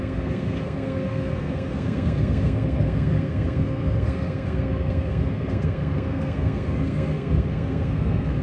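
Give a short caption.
Tram on the move.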